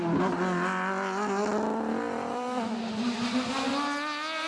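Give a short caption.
Race car engines revving hard and shifting up through the gears on a hillclimb run, their pitch climbing and dropping sharply at each shift, with more than one car heard in turn.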